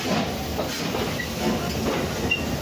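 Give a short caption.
Historic steam-hauled train of vintage carriages rolling slowly past: a steady rumble with wheels clicking over rail joints and brief high squeaks.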